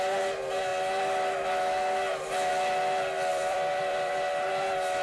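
Sierra Railway No. 3's steam whistle on the 4-6-0 locomotive, blowing one long blast that sounds several notes at once. It dips briefly twice and then cuts off suddenly about a second before the end, leaving a quieter clatter.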